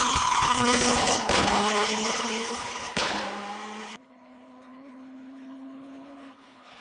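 Renault rally car's engine running hard at high revs as it passes close, with two sharp cracks about one and a half and three seconds in. The sound cuts off abruptly just after four seconds, leaving a fainter, steady engine note from a car further off.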